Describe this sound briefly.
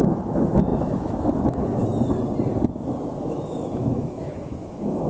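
Thunder rolling on without a break.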